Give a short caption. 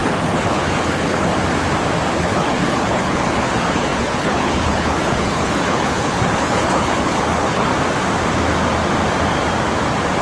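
Steady, even rush of city traffic noise, with no rise or fall and no single vehicle or train standing out.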